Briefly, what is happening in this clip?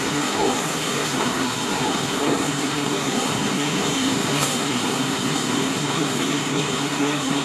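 Small benchtop CNC mill running and cutting wood with a carbide end mill: a steady motor drone and cutting noise.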